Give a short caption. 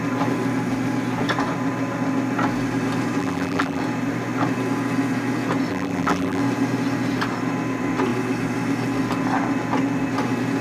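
Drill press running steadily while a chamfer cutter deburrs the edges of the holes in a brake rotor.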